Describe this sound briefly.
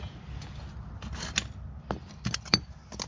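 Handled metal ingot mould banged face-down against a concrete paver to knock out a freshly cast aluminium ingot: a run of sharp metallic knocks.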